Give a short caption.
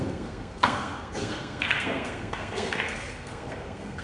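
Pool balls clacking together.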